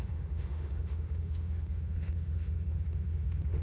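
Chateau Class C motorhome's engine running with a steady low rumble as the motorhome slowly maneuvers into a campsite, with a few faint light ticks.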